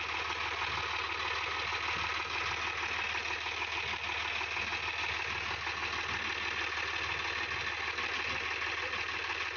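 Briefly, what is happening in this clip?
Diesel tractor engines running steadily with an even, rapid beat, neither revving up nor dying down.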